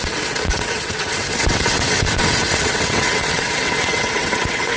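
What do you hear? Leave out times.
A meat and tomato stew sizzling in a hot pot, the hiss slowly dying down as the liquid settles.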